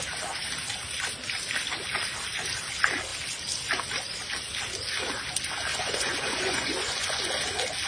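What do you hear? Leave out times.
A thin stream of water from a hose nozzle running steadily into a plastic basin, trickling and splashing over a raccoon's paws as it rubs them in the flow.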